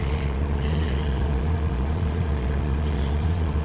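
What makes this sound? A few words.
digger engine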